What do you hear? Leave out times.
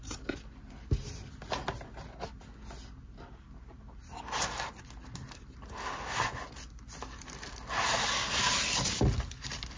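Parcel packaging being torn open, with plastic wrapping crinkling: two longer stretches of tearing and rustling, with scattered clicks and taps between them.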